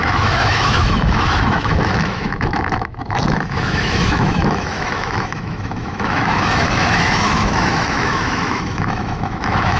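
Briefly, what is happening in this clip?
Onboard sound of a Traxxas 1/16 Mini E-Revo electric RC truck driving hard on asphalt, with its motor whine and tyre noise surging in bursts as the throttle goes on and off.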